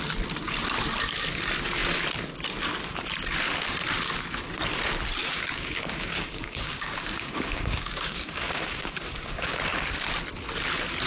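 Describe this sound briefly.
Dry fallen leaves rustling and crunching underfoot, in uneven swells like footsteps on leaf litter, with scattered sharp snaps of small twigs.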